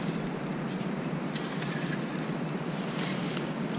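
Spinning reel ticking irregularly while a small hooked fish is played on a bent rod.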